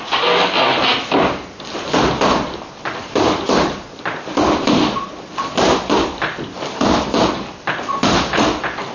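Elbow strikes smacking a handheld padded strike pad, a long series of sharp slaps, often two or three in quick succession.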